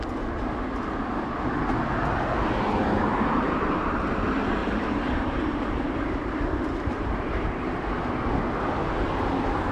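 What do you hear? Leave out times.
Steady rushing rumble of a bicycle being ridden along a paved path.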